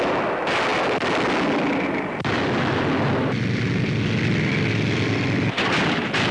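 Tank guns firing and shells bursting, several heavy blasts a second or two apart over the rumble of tank engines and tracks.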